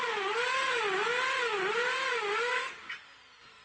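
Power drill running with a whine whose pitch dips and recovers about four times as it bears under load, then stops a little before the end and winds down.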